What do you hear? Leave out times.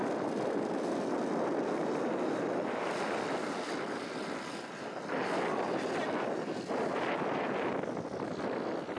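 Paramotor engine and propeller running.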